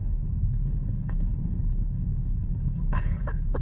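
Ford Mustang driving along, heard from inside the cabin: a steady low rumble of engine and road noise.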